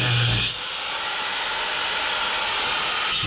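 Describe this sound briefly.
Power tool cutting into the NP241C transfer case's cast-aluminium housing to relieve the pressed-in ring gear.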